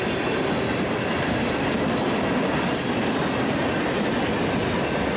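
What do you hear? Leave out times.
Freight train cars rolling steadily past on the track, steel wheels on the rails.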